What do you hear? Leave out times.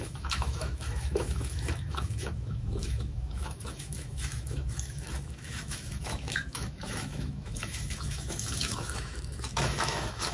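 Close-miked chewing of a full mouthful of food, with wet mouth sounds and many small clicks.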